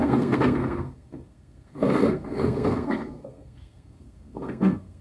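Plastic toy truck pushed across a tabletop, its plastic wheels rolling and rumbling in two long pushes, then a shorter push that ends in a sharp knock near the end.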